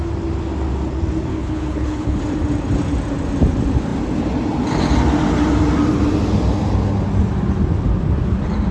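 Diesel engine of a dump truck pulling away and picking up speed: a steady low rumble with a droning tone, swelling louder about five seconds in.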